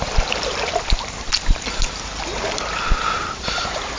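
A series of dull knocks and one sharp click about one and a half seconds in, from the handheld camera being bumped and handled while pushing through bankside vegetation, over a faint trickle of stream water.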